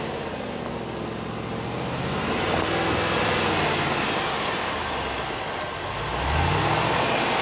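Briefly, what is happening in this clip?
Supercharged V8 of a 2014 Range Rover Sport driving slowly on a dirt trail.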